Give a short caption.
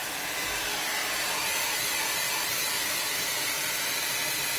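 Hand-held hair dryer blowing steadily over a wet watercolour painting to dry it, a rush of air with a faint steady whine. It dips slightly in loudness now and then as it is moved about.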